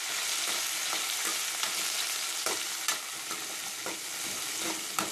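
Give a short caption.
Shallots and drumstick pieces sizzling in hot oil in a metal kadai while a slotted metal spatula stirs them, scraping and tapping against the pan. This is the sautéing stage of a sambar.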